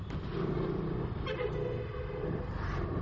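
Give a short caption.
KTM RC 200's single-cylinder engine revving through the gears under hard acceleration, its pitch climbing and dropping at each shift.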